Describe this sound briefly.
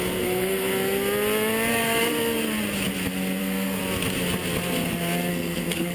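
Ski-Doo 600 SDI two-stroke twin snowmobile engine, fitted with a Dynoport pipe and a Barker's Big Core exhaust, running under way on the trail. Its pitch rises and falls again and again as the throttle is opened and eased.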